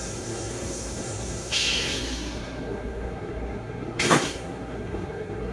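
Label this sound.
train car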